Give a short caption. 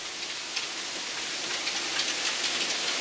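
Model railway trains running on the layout.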